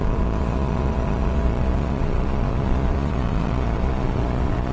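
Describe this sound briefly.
Tuned 125cc engine with modified intake and exhaust and ignition advanced to 42 degrees, pulling under way with its note climbing slowly.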